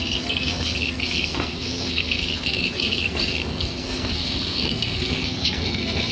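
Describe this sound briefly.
Harbour ambience: many birds chirping continuously over a steady low engine hum.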